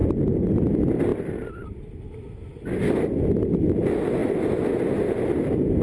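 Wind buffeting the microphone of a camera on a paraglider in flight: a loud, low rumble that eases off about a second in and surges back about two and a half seconds in.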